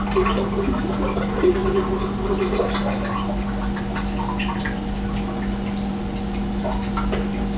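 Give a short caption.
Sugar water poured from a plastic pitcher through a funnel into a glass carboy, with faint irregular splashing and trickling, over a steady low hum.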